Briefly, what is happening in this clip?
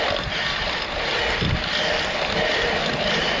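Mountain bike riding a dirt singletrack: steady rumble of the tyres and wind across the microphone.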